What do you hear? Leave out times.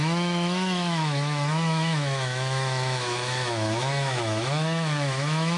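Stihl MS 382 two-stroke chainsaw running at high revs while cutting into the base of a large rain tree trunk. Its engine note dips and recovers again and again as the chain bogs down in the wood.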